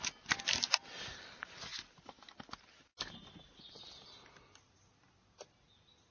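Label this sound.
air rifle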